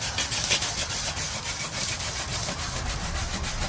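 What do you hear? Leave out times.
Hand pruning saw cutting into the stem of a young sweetsop tree: repeated rasping back-and-forth strokes of the blade through the wood.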